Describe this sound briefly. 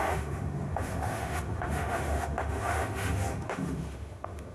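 Chalk scratching on a chalkboard as words are written by hand, with sharp irregular taps where the chalk strikes the board at each stroke.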